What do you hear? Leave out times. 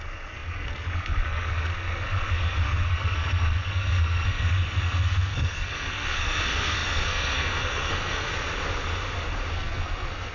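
Wind buffeting a helmet-mounted camera as a drift trike coasts fast downhill, a heavy rumble that comes and goes in gusts.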